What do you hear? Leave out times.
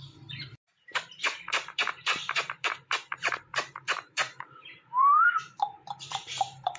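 Kissing sounds exchanged with an Indian ringneck parakeet.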